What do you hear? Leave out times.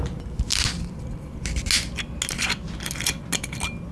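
A few sharp glass-and-bottle clicks and knocks.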